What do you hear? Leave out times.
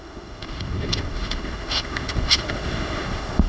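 Small boat on the water: a low steady rumble under a faint steady hum, with scattered knocks and clicks.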